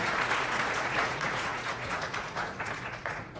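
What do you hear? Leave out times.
Audience applauding.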